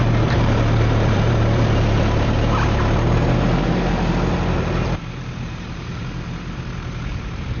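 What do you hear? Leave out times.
Tractor engine running steadily while dragging a chained log on a three-point skidding winch.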